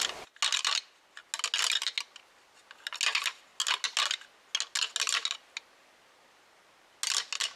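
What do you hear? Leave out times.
A pair of deer antlers being rattled.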